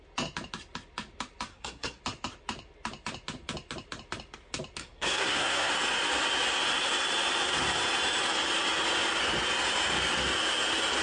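A flour-filled metal mesh sieve shaken over a mixing bowl, rattling in quick taps about five or six times a second. Just before five seconds in, an electric hand mixer starts and runs with a loud, steady whir as its beaters mix flour into creamed butter and sugar.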